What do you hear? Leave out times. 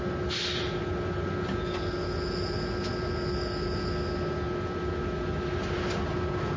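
Cab noise of an SNCF BB 27300 electric locomotive under way: a steady running rumble with constant whining tones and a few sharp clicks.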